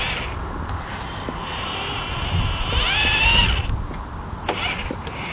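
Battery-powered RC rock crawler's electric motor and gears whining as it drives, the pitch rising and falling with the throttle and loudest with a rising sweep around two and a half seconds in. Scattered sharp clicks under it are thin ice cracking as the truck pushes through.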